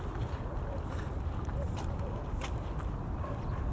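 Wind buffeting the microphone, a steady low rumble, with a few light ticks from footsteps on stone.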